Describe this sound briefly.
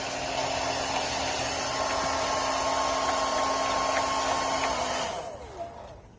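Handheld electric blower running steadily and blowing air over a cockatoo's feathers, with a steady whine over a rush of air.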